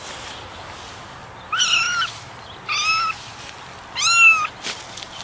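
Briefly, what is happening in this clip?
Very young kittens mewing: a faint short mew.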